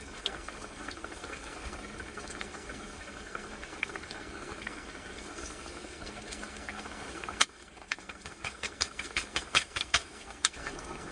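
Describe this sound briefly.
Spicy stew bubbling at a boil in a cast-iron pan on a portable butane gas stove.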